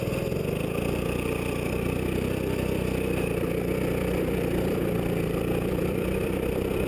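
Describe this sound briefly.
Go-kart engine running at speed, heard from a camera mounted on the kart, its pitch rising and falling a little as the kart drives over snow.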